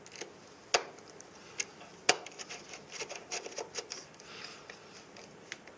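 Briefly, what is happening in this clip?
A hand screwdriver and a small screw working against a sheet-metal panel.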